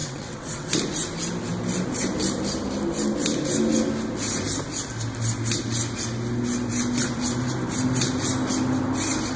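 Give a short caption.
Hobby servos of a Lynxmotion CH3-R hexapod robot whirring as it walks, with a steady run of small clicks from its moving legs.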